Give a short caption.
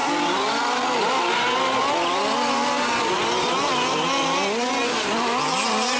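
Several 1:5-scale radio-controlled race cars with small two-stroke petrol engines running together, their engines revving up and down constantly and overlapping.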